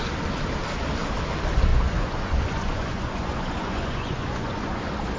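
Wind buffeting the microphone in uneven low gusts, the strongest about one and a half seconds in, over a steady rushing hiss.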